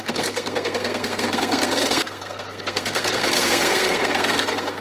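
Benchtop drill press cutting a large hole through 2 mm aluminium rectangular tube with a step drill: a loud, harsh grinding chatter over the motor's steady hum. The cut eases about two seconds in, picks up again a second later and tails off near the end.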